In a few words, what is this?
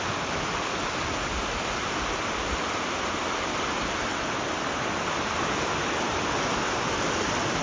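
sea waves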